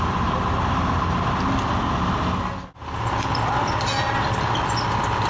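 Steady low rumble and faint hum of workshop background noise, with no clear event in it. It drops out for an instant about two and a half seconds in, then resumes with faint light ticks.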